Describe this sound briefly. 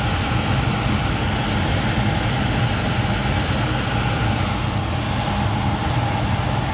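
Goodman gas furnace running a heat cycle.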